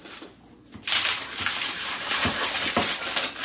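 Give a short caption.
A serving utensil scraping and rustling over a foil-lined sheet pan as food is lifted onto a plate.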